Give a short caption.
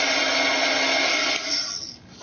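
Handheld heat embossing tool blowing hot air steadily, a fan rush with a constant whine, drying wet watercolour paint.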